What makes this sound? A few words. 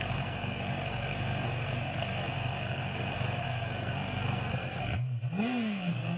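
motorcycle engine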